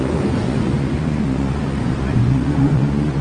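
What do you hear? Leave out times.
Steady low rumble of city road traffic, cars and motorbikes running along a busy multi-lane street.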